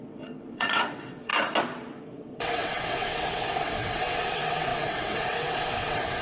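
Two sharp metal clanks as the steel plate is set on the steel welding table. Then an angle grinder with a flap disc comes in abruptly about two and a half seconds in and runs steadily, grinding the mill scale off the face of the steel base plate.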